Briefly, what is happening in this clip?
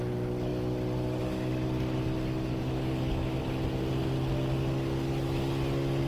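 Honda CD125 single-cylinder four-stroke motorcycle engine pulling under way.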